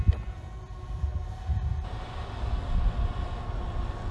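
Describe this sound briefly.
Eachine EX4 drone's brushless motors and propellers humming as it flies overhead, a steady whine of several tones that wavers slightly, with wind gusting on the microphone.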